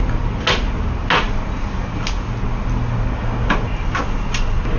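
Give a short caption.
Light clicks and taps as vegetables and bamboo skewers are set down on a stainless steel tray.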